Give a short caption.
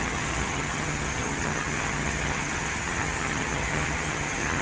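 Rice blending machine running: an even, unbroken mechanical hum and hiss that holds steady throughout.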